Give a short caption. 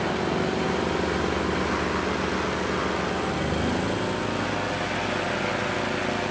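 A small engine running steadily at an even idle-like pace, its pitch shifting abruptly a few times.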